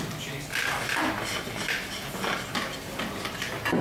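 Clear plastic canisters of a BRS dual media reactor being unscrewed and set down on a stone countertop. There is a hard knock at the start, light plastic clicks as a canister is twisted off, and another knock just before the end as the second canister lands on the counter.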